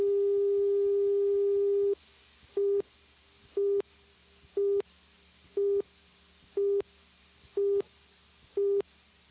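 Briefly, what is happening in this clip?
Videotape leader between broadcast segments.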